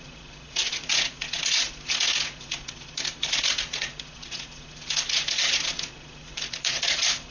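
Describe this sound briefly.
Plastic 3x3 speedcube being turned by hand, clicking and clacking in rapid bursts of quick turns separated by short pauses.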